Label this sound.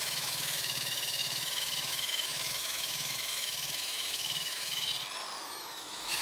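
electric polisher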